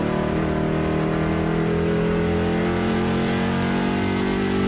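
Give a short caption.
Limited Late Model race car's engine at racing speed, heard from on board the car.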